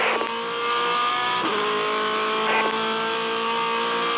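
Kelly Racing V8 Supercar's V8 engine running hard at high, nearly steady revs, its pitch dipping briefly a few times and picking straight back up.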